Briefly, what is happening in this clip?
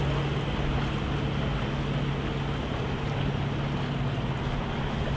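Narrowboat's inboard engine running steadily with an even low hum as the boat pulls away along the canal.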